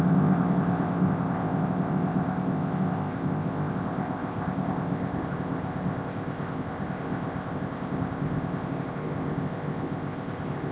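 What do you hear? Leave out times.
Chevy Tahoe driving past a tanker truck: steady road and engine noise that holds even throughout.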